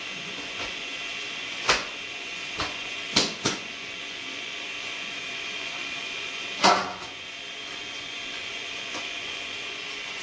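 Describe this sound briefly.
Stiff wheat-flour dough being kneaded by hand in a steel plate: scattered sharp knocks and taps of the plate and hands.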